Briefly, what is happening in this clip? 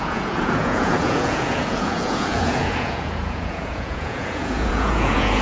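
Car traffic passing along a wet city road, vehicles swelling and fading one after another over a steady traffic hiss.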